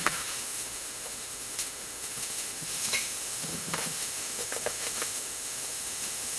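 Food sizzling on a hot grill plate: a steady frying hiss that starts as the food goes on, with occasional pops and clicks.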